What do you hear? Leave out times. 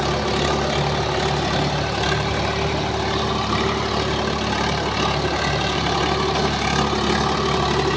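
Swaraj 742 FE tractor's three-cylinder diesel engine running steadily while driving a rotavator through the field.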